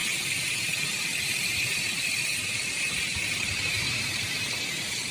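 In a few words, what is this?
model helicopter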